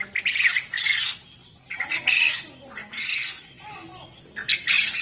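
A flock of caged quail squawking in short, irregular bursts.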